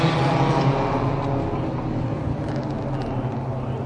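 Four-cylinder ministock race cars running at low revs as they slow under a caution, heard as a steady engine hum and track noise that fades gradually.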